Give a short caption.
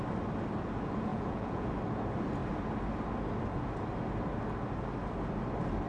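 Steady road noise of a car driving at highway speed: tyre and wind noise with a low, even engine hum.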